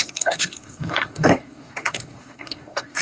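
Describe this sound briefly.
A sealed hockey card box being cut and opened with a box cutter: a few light clicks and taps.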